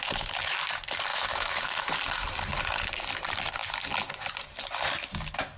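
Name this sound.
card pack wrapper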